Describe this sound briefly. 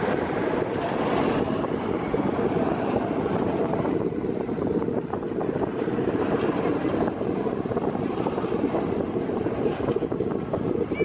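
Bolliger & Mabillard stand-up roller coaster train running down its drop along the steel track.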